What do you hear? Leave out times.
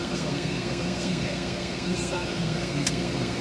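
Tractor engine running steadily, heard from inside the cab while driving on the road.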